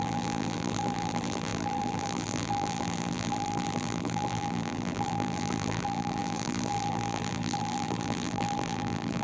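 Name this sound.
freight train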